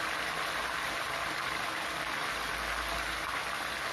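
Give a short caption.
Pieces of spice-simmered chicken deep-frying in hot oil in a wok: a loud, steady sizzle that slowly eases as the frying goes on.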